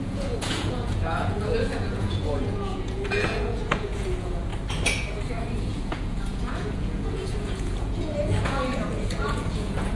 Tallinn, Balti jaam, cafe
coffe break during the tuned city workshop.